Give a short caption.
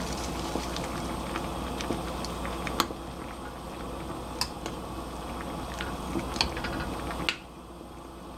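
Doenjang jjigae (soybean-paste stew) bubbling in a glass pot.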